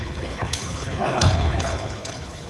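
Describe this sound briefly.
Badminton rally on a gym court.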